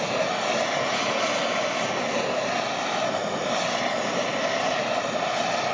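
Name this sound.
gas torch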